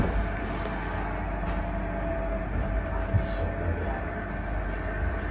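Steady low mechanical hum of a wall-mounted split air conditioner running, with a short thump just after the start and a light knock about halfway through.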